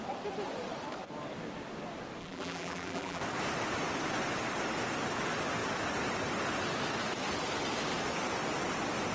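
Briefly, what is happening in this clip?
Waterfalls: a steady rush of falling water, changing abruptly in loudness and tone at several cuts between clips.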